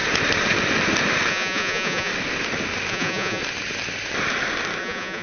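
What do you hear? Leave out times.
Small category F1 ground fountains (Lemon Pink) hissing and crackling as they spray sparks, with a dense patter of fine crackles over the hiss.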